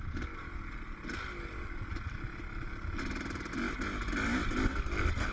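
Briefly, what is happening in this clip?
Honda CR500 two-stroke single-cylinder dirt bike engine running under riding load, the throttle opening and closing so the pitch keeps rising and falling.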